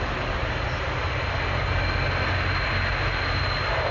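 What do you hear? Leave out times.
Two Rolls-Royce Tyne turboprop engines of a Breguet Atlantique running as it taxis and lines up, a steady high turbine whine over a low propeller drone.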